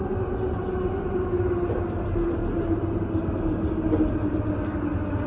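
Yamanote Line electric commuter train running, heard from the driver's cab: a steady low rumble with a whine that falls slowly and steadily in pitch.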